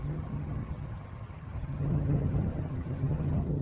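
Thunder rumbling, low and quieter at first, then rolling louder about halfway through.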